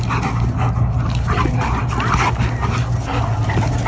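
Dogs wrestling in rough play, giving many short vocal calls, several a second, over a steady low hum.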